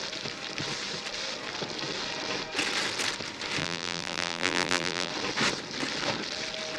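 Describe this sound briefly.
Wrapping paper being torn and crumpled by several pairs of hands: quick sharp rips over a continuous rustle.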